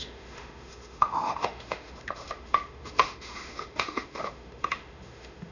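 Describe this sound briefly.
Makeup containers and tools being handled.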